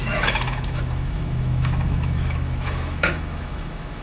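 Fingers and a modelling tool rubbing and scraping on clay, in a few short strokes, the clearest near the start and just after three seconds. A low steady hum lies underneath.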